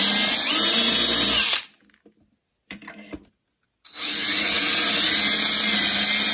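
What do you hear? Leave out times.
Cordless drill boring two handle holes through a cabinet door through a drilling jig's guides.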